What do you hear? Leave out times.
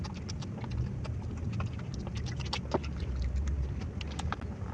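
Fingers picking at chicken and gathering yellow rice on a paper food wrapper: scattered light crackles and taps.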